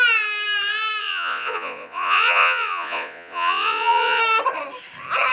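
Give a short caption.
Baby crying: a run of several long, high cries with short breaks for breath between them.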